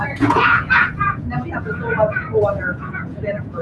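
Indistinct talk: people's voices near the microphone, with no clear words.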